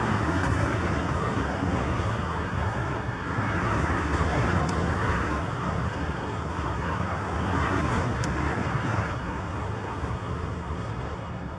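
Strong gusting storm wind, loud and rushing, with a deep rumble from buffeting the microphone. It swells and eases in surges every few seconds.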